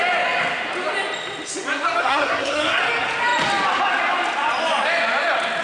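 Many young voices talking and calling out over one another, echoing in a large sports hall, with occasional thumps.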